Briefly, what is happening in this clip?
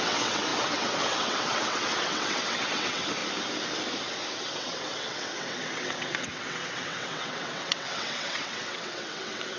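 Electric motor of an OO gauge model diesel locomotive whirring, with its train of tank wagons rolling on the track.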